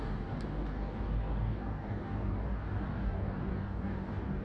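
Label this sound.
road traffic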